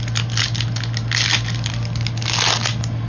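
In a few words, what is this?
card pack wrapper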